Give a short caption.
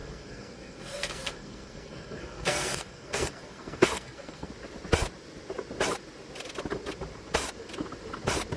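Cordless screwdriver running in short bursts, backing screws out of a CRT television's plastic back cover, with sharp clicks and knocks from the cover and screws between the runs.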